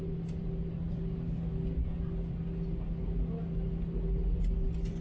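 Cabin noise of an Airbus A320 with CFM56 engines rolling on the ground after landing: a steady engine hum over an uneven low rumble.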